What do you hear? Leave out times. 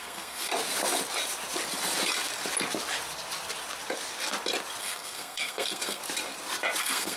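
An old wheelbarrow tire and its inner tube being worked off a steel rim by hand: irregular clinks and knocks of the metal rim, with rubber scuffing and rustling in between.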